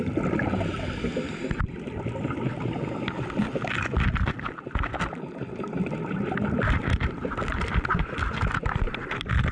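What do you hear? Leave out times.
Underwater sound picked up by a diver's camera: gurgling scuba bubbles over a constant crackle of small clicks.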